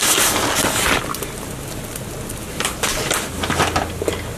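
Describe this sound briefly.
Shredded cheese being sprinkled into a pot of creamy soup.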